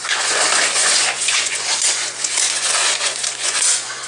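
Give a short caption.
Black disposable gloves being pulled onto the hands: irregular rubbery rustling and crinkling, with several sharp snaps.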